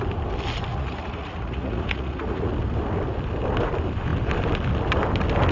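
Wind rumbling on a helmet camera's microphone as a mountain bike rides fast over a dirt singletrack, with tyre noise on the dirt and a few sharp clicks and rattles from the bike over bumps.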